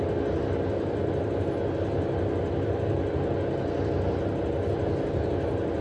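Steady low mechanical hum with several held tones and a low rumble beneath, unchanging throughout.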